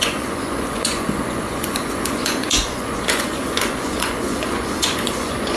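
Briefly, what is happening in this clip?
Two people eating chicken curry and rice with their fingers: chewing with irregular sharp mouth smacks and clicks.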